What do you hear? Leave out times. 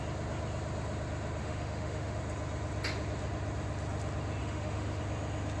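Demag HC-810 truck crane's diesel engine running steadily while the crane holds and lowers a steel girder on its hook.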